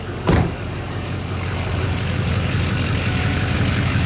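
LBZ Duramax 6.6-litre V8 turbo-diesel idling steadily just after start-up on a new CAT oil filter conversion, growing louder as the microphone is brought down beside the engine. A single loud thump about half a second in: the truck's door shutting.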